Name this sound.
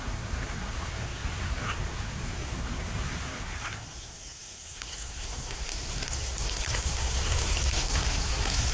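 campfire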